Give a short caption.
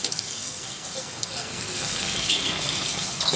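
Boiled rice and vegetables sizzling in a hot steel wok with a steady frying hiss, stirred and tossed with a long metal ladle that scrapes and clinks against the wok in scattered sharp knocks.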